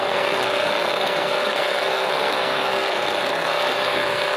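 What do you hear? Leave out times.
Kawasaki Ninja 150RR's single-cylinder two-stroke engine running at steady riding revs, heard from the rider's own bike on the move.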